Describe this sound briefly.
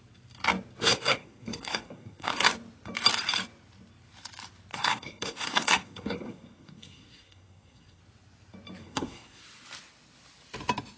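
Butter knife scraping butter across crisp, dark toast.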